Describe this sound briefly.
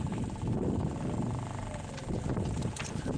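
Wind gusting on the microphone over choppy harbour water.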